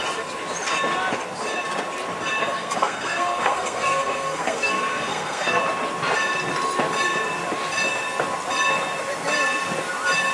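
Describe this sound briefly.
Steam locomotive No. 475, a 4-8-0, standing with its train: steady steam hiss with a high ringing tone and regular clicks.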